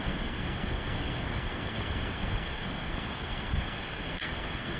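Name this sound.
thunderstorm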